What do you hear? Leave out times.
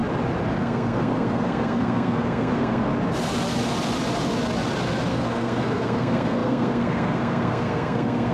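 Shinkansen bullet train running into the station.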